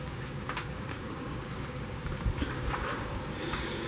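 Steady low wind rumble on the microphone, with scattered light taps and the patter of light rain falling on standing floodwater.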